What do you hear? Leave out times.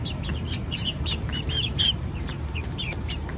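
Young chickens, a few weeks old, peeping and softly clucking in short, high calls scattered throughout, over a steady low hum.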